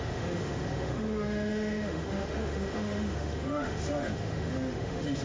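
Steady low rumble of a coach's engine and tyres, heard from inside the passenger cabin while the coach drives along.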